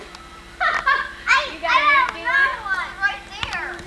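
Young children's high-pitched voices calling out and shouting, starting about a second in, with no clear words.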